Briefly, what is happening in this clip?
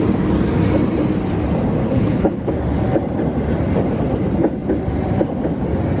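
Freight-and-parcel train passing close by behind a diesel-electric locomotive: a loud steady rumble of wagons with rapid clattering of wheels over rail joints.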